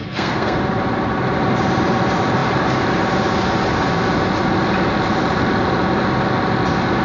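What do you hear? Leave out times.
Steady machine drone of an automatic bagging line running, with several steady tones over a dense hum.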